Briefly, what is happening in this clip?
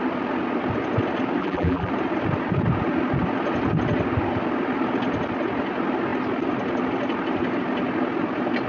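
A steady background hum with scattered soft thumps and faint squelches, made as hands squeeze a lemon and mix rice with curry gravy on a steel plate.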